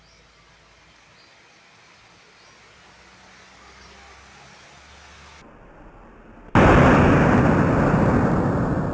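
Sodium metal reacting in a rainwater puddle: about six and a half seconds in, a sudden loud blast, followed by a rushing hiss that fades over the next few seconds.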